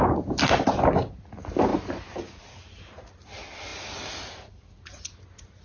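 Paper screen wrap rustling and crinkling as it is lifted off an iMac's display, loudest in the first second or so, with one sharp click. Then quieter rubbing and a few small clicks as a fingernail picks at the clear protective film on the computer's edge.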